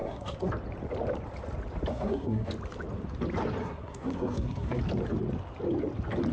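Wind buffeting the microphone over a low rumble, with irregular splashes and knocks of water and net against a small boat's hull as a trap net is handled over the side.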